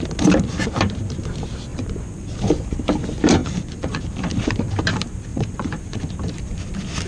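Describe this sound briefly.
Irregular clicks, knocks and rattles of hands handling a power steering hose and its metal fittings in a car's engine bay.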